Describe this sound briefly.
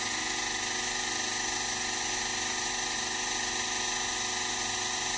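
Hydraulic power unit of a plate flipping machine running while its arms tilt upward: the electric motor and hydraulic pump make a steady hum and whine.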